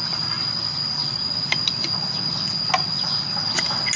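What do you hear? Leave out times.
A steady high-pitched insect trill runs throughout.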